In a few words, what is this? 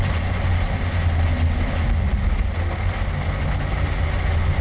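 car engine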